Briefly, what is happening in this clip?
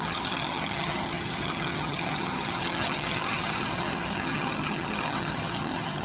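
Small helicopter hovering, its engine and rotor running steadily with a constant low hum.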